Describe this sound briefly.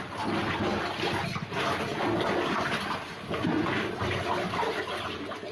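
Water splashing and sloshing irregularly as a drysuited cave diver crawls through a shallow, low-roofed pool.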